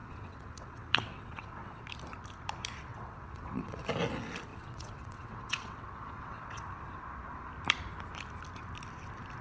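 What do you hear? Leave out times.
Close-miked chewing of fried chicken and rice.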